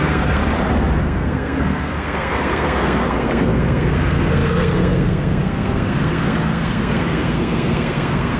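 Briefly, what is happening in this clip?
Road traffic on a busy multi-lane city street: cars and buses passing close by, a continuous mix of engine and tyre noise that swells and eases as vehicles go past.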